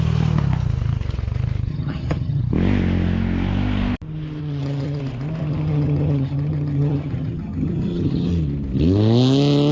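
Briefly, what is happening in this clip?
Rally car engines at full throttle on a gravel stage, heard across several abruptly cut clips. The engine notes rise and fall with gear changes and pass-bys.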